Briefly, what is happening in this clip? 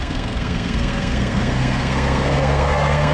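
Wind rumble and road noise from riding a bicycle, with passing motor traffic.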